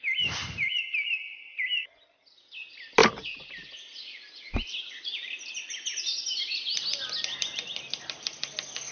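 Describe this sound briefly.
Birds chirping and tweeting, joined in long stretches by a fast, rhythmic, insect-like trill. About five single sharp taps sound at intervals.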